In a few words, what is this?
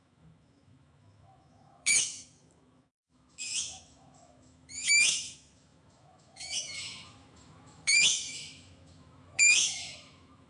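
lovebird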